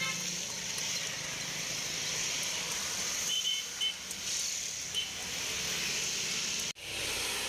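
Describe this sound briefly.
Steady street traffic noise.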